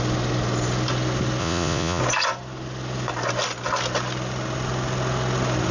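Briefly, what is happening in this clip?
Caterpillar 301.5 mini excavator's diesel engine running steadily while its hydraulics work the boom and bucket.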